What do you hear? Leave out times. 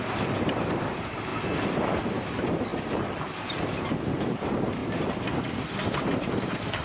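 Caterpillar 953C track loader working: its diesel engine running steadily under load while its steel tracks clank, with a high squeal from the tracks coming and going as it moves and scoops rock and dirt.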